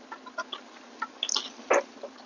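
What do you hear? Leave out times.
Eating sounds: chewing and mouth smacking of rice and fried pork eaten by hand, with a scatter of short sharp clicks and crunches.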